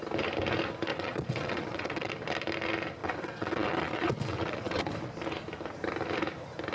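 A fireworks display going off: a dense, continuous crackle and hiss, with a few sharp bangs of shells bursting, the loudest about one and four seconds in.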